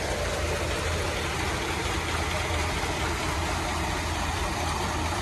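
Combine harvester running steadily while its unloading auger empties the grain tank, pouring threshed paddy into a tractor trolley: a dense, even machine noise over a deep engine hum.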